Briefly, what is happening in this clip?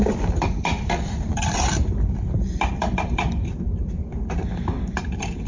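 Spirit level being set on and moved over a freshly laid course of bricks. Short rubbing scrapes and a scatter of sharp taps and knocks, some in quick runs of two or three, as the bricks are checked and adjusted.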